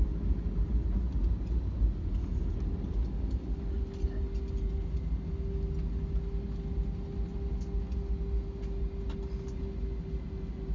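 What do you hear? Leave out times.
Inside the cabin of a jet airliner rolling out on the runway after landing: a heavy, steady rumble from the engines and the rolling aircraft, with a steady hum. It slowly eases as the aircraft slows.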